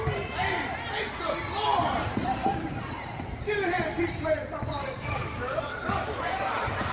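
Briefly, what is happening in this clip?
A basketball bouncing on a gym's hardwood court during play, with voices of players and spectators calling out through the hall.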